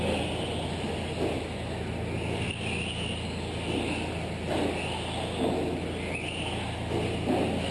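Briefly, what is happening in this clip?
Several electric 4x4 short course RC trucks racing on a clay track. Their motors whine, rising and falling as they accelerate and brake, over steady tyre and drivetrain noise, with occasional sharp knocks from landings or hits on the track barriers.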